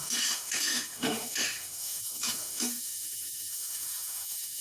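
A spatula scraping and tapping against a steel kadhai as chopped onion is stirred in hot oil, over a faint sizzle of frying. The stirring stops about three seconds in, leaving only the steady sizzle.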